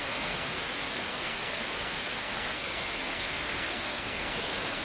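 Rainwater flooding across a road, rushing and spilling over a kerb edge in a steady, unbroken rush of water.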